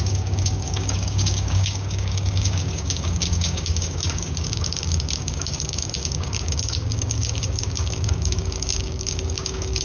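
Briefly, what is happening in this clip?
Light rain falling, a dense run of small drops and drips ticking, over a low steady rumble.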